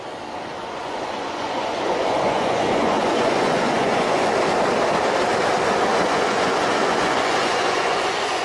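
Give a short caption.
Electric commuter trains running past on the rails: a steady rush of wheel and rail noise with no engine note.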